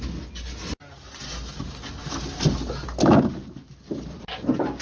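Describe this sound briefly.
Farm animals calling.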